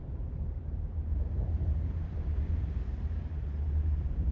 Soundscapes > Urban
under bridge loop
A loop of the soundscape ambiance under a large freeway overpass. Looped using REAPER.
bridge, car, disembodied, loop, overpass, traffic, truck